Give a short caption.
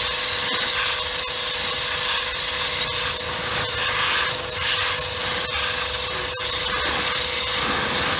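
Pressure washer running, its jet spraying a motorcycle's chain and rear wheel to wash off the grime after a petrol clean. It makes a loud, steady hiss of spraying water with a steady hum underneath.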